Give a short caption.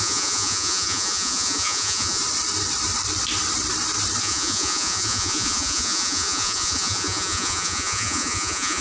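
Chayote pakoda fritters deep-frying in hot oil in a kadai: a steady bubbling sizzle. A few faint clicks come as a thin metal rod turns the fritters against the pan.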